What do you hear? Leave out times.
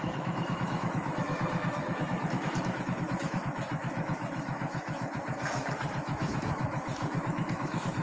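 Small motorcycle engine running at low speed with a steady, rapid putter, under a hiss of air and street noise.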